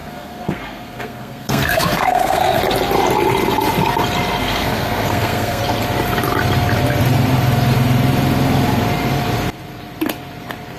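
Milk pouring from a plastic bottle into a tall glass and filling it. The pour starts about one and a half seconds in, runs steadily for around eight seconds, then stops.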